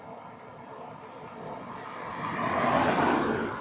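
An aircraft passing, its rushing engine noise swelling to a peak about three seconds in and then fading.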